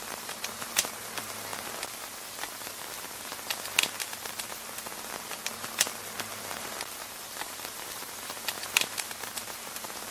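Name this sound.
rain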